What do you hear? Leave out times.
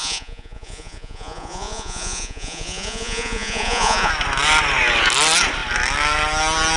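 27cc two-stroke gas engine of an FG 1/5-scale RC truck, fitted with a tuned pipe, revving up and down over and over as the truck is driven.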